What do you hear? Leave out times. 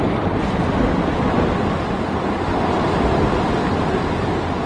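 Sea surf breaking and washing among rocky shore boulders.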